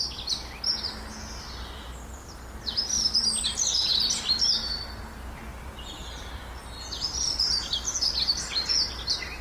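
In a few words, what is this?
songbird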